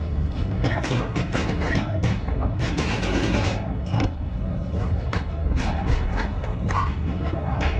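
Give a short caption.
Irregular knocks, clicks and scrapes of a new CV axle being handled and fed into the wheel hub, metal and rubber boot against the suspension parts, over a steady low rumble.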